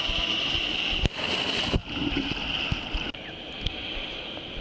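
Sea water washing and splashing around a camera held at the surface, with a steady hiss and occasional sharp knocks against the housing.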